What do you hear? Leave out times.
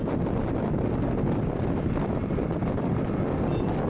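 Steady, loud wind noise buffeting the microphone of a motorcycle moving at road speed.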